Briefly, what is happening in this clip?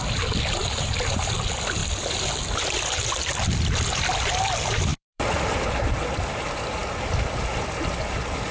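Muddy flash-flood water rushing and churning through a wadi after heavy rain, a steady rush broken by a few short silent gaps where clips are joined.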